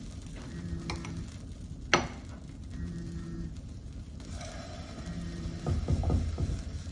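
Oat-and-banana pancake batter sizzling quietly in a hot nonstick frying pan as a metal spoon drops and spreads it, with a single sharp metal tap about two seconds in.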